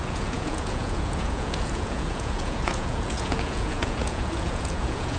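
Steady summer monsoon rain falling on leaves and grass, with many separate drops ticking close by and a low rumble underneath.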